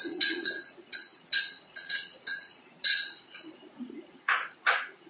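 Metal spoon clinking against a ceramic bowl as sprouted green gram is spooned out: about a dozen quick ringing clinks over four seconds, then two short scraping sounds and a final clink.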